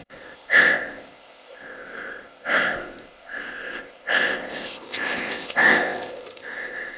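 A man breathing in and out, four or five audible breaths about a second or two apart, with a faint rustle in between.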